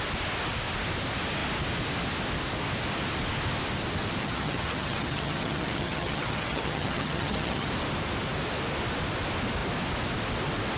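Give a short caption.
Steady, even rushing noise of travel in a moving vehicle: wind and road noise on a phone microphone, with no change in level.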